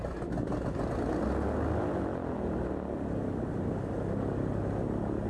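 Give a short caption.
Socata Tobago light aircraft's piston engine starting close by.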